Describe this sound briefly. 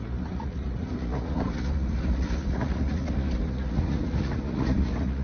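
Car creeping along a rough dirt track, heard from inside the cabin: a steady low engine and road rumble whose note slowly rises and falls with speed, with a few short high chirps scattered through it.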